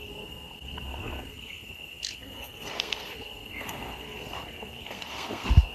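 Steady high-pitched trill of insects, like crickets, with a few faint short chirps partway through and a low thump near the end.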